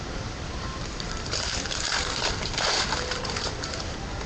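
Foil wrapper of a Panini Contenders trading-card pack crinkling and tearing as it is opened by hand, in a short run of crackles about one and a half to three seconds in.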